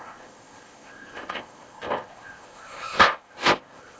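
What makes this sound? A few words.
frame pieces, drill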